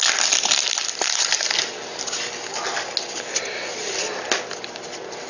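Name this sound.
card pack wrapper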